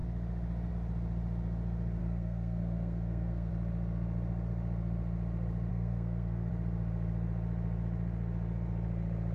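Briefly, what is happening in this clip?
Engine of a small tracked farm machine running steadily.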